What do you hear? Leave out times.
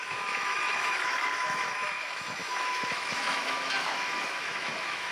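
A small electric motor running steadily with a whining whirr.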